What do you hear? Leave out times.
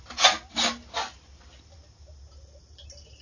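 Camp cooking gear handled on a slatted camp table.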